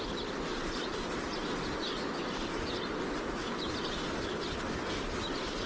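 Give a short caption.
Steady rush of a small stream running high after rain, with scattered short bird chirps over it.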